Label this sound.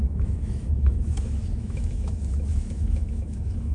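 car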